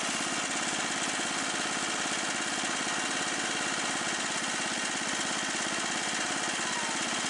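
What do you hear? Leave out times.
Briggs & Stratton four-stroke engine of a restored 1979 Landmaster Saturn rotary mower running steadily at an even speed.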